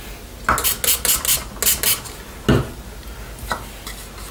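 White paint being mixed with water in a small clear plastic cup: a quick run of short scraping strokes against the cup, then a single sharper knock about two and a half seconds in.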